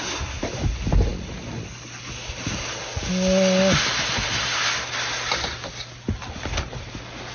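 Snow being cut from a roof with a SnowPeeler roof rake: knocks of the pole and cutter head, then a longer hiss as the snow slab slides down the plastic sheet, with a brief pitched squeak in the middle.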